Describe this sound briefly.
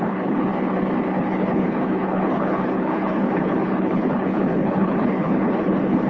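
Vitacci XMT 250 motorcycle engine running at a steady throttle at highway speed, about 70 mph, as an unbroken drone with rushing wind and road noise.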